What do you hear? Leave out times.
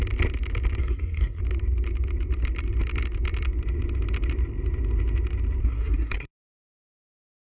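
Steady rumble of wind buffeting a moving camera's microphone, with tyre noise on a wet road, while riding a bicycle along a country lane.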